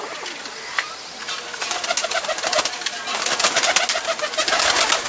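A flock of high-flying pigeons cooing, with a run of sharp clicks and wing flaps that starts about one and a half seconds in and grows busier towards the end as a bird takes off from the perch.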